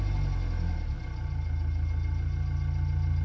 Sound effects > Vehicles
Ford 115 T350 - Engine under exhaust
Subject : Date YMD : 2025 August Location : Albi 81000 Tarn Occitanie France. Sennheiser MKE600 with stock windcover P48, no filter. Weather : Processing : Trimmed and normalised in Audacity. Date YMD : 2025 August 08 Around 19h30 Location : Albi 81000 Tarn Occitanie France. Weather : Sunny, hot and a bit windy Processing : Trimmed and normalised in Audacity. Notes : Thanks to OMAT for helping me to record and their time.
115, FR-AV2, A2WS, France, Mono, August, Tascam, Van, Ford, Vehicle, Ford-Transit, 2003-model, T350, Old, 2003, SM57, Single-mic-mono, 2025